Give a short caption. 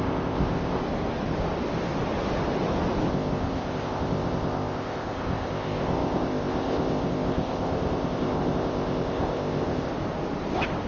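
Sea surf breaking and washing on a sandy beach, a steady rushing wash, with wind buffeting the microphone.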